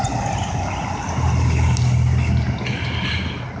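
A full-size van driving past on the street: a low engine and road rumble that eases, then swells again through the middle, with one sharp click about two seconds in.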